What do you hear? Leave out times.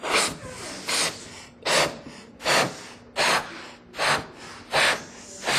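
A person blowing up a rubber balloon in a pumping rhythm.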